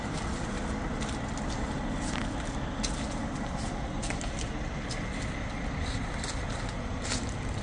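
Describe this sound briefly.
Steady low outdoor rumble with many scattered light crackling clicks and scrapes.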